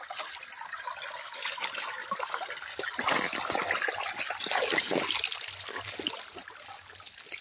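Shallow rocky stream trickling and running over stones, with a few louder splashes around the middle.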